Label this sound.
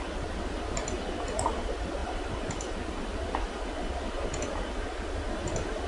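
computer mouse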